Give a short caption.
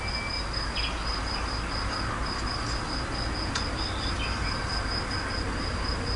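A cricket-type insect trilling steadily in one high, rapidly pulsing tone, with a few faint handling clicks.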